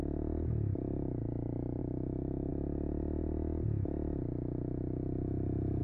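Honda motorcycle engine accelerating hard, its pitch climbing steadily in each gear, with two upshifts about a half and three and a half seconds in.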